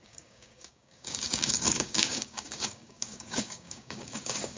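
Plastic bags and packing crinkling and rustling as hands rummage through a cardboard shipping box. It starts about a second in and goes on as a dense, irregular crackle.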